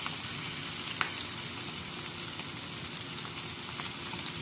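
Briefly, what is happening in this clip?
Dried salted fish (tuyo) frying in hot oil in a pan: a steady sizzle with scattered small pops and crackles.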